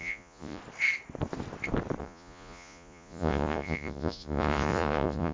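Wind buffeting the camera microphone as a NAMI Burn-E 2 Max electric scooter rides up a parking-garage ramp, with a few brief high squeaks. The wind noise grows much louder about three and a half seconds in as the scooter speeds up onto the open roof.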